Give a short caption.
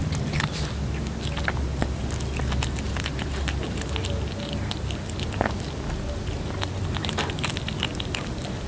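A kitten chewing and biting boiled small fish off a plate: a run of irregular wet clicks and smacks from its mouth, over a steady low hum.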